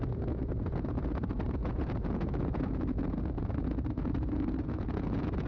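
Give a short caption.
Caterham Super 7 engine running hard around a track, heard from the open cockpit. The engine note rises and falls as it is driven, under steady wind buffeting on the microphone.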